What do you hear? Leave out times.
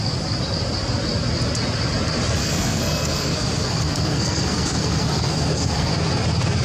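Outdoor ambience.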